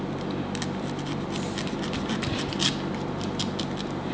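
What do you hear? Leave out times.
Kitchen knife cutting the flesh out of a halved pineapple.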